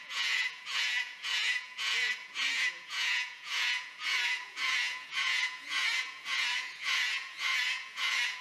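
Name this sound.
cockatoo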